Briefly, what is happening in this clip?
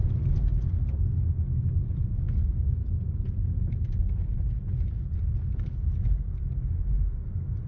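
Steady low rumble of a car driving over a rough unpaved road, heard from inside the cabin.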